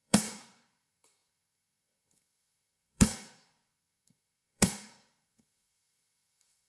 20x12x29 - Tupperware Perc 02
Spoon hitting tupperware container. Sounds like a muted snare
Percussion, Plastic, shplock, Tupperware